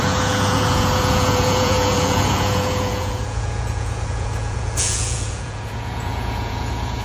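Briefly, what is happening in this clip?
Concrete boom pump truck's diesel engine running steadily under load, with a constant whine over a low drone.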